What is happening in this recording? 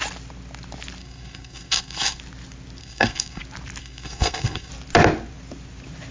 Flesh Slice and Slash
Various takes of flesh being slashed and sliced. Created by slashing at a watermelon with a butter knife.
We ended up using this in a horror slasher film when the killer slices a victim's neck.
splat, slicing, bloodsplat, horror, knife, foley, blood, squelch, flesh, slash, horror-effects, intestines, slice, slasher, horror-fx, death, gore